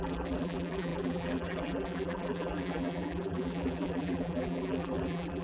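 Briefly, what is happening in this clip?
Freight train cars, covered hoppers and tank cars, rolling past close by: a loud, steady rumble and clatter of steel wheels on the rails.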